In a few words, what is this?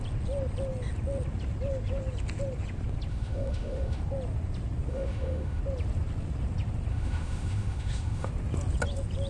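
bird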